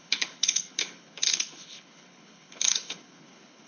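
Ratcheting torque wrench with a 12 mm socket clicking in several short bursts over the first three seconds while tightening a front brake caliper bolt to its 15 foot-pound spec.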